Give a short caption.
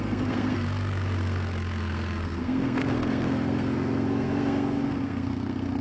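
Yamaha XTZ 750 Super Ténéré's parallel-twin engine heard from aboard the bike, running at steady revs.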